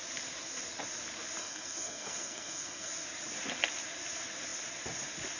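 A high, hissing insect chorus from the forest, pulsing in quick regular swells, with a few light clicks, the sharpest about three and a half seconds in.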